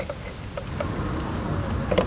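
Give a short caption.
Clicks and rattles as a cast brass rod is fitted and tightened in a drill's keyed chuck.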